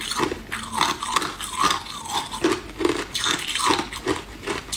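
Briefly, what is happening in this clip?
Hard clear ice cubes being bitten and chewed close to the microphone.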